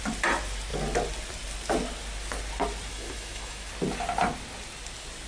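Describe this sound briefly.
Wooden spoon scraping and knocking in a frying pan as scrambled eggs with sliced sausage are stirred and scooped out onto a plastic plate, over a faint sizzle.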